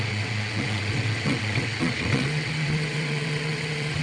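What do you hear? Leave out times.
Prusa i3 3D printer's stepper motors whining as the print head moves, held tones that jump to a new pitch with each change of move.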